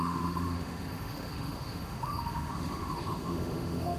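A bird calling in short warbling phrases, twice, over a low steady hum.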